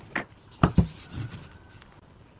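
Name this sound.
power drill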